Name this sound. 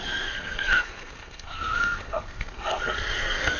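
hog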